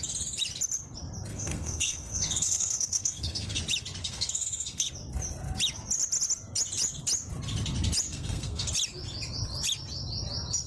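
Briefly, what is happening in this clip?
Male crimson sunbird singing: a clear, high-pitched, nearly unbroken chatter of rapid trills and chirps.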